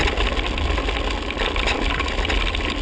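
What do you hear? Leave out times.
Mountain bike rolling over a rough gravel and dirt track: continuous crunch of tyres on loose stones with dense small rattles and ticks from the bike, over a steady low rumble.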